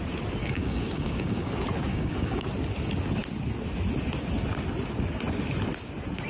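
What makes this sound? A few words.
clicks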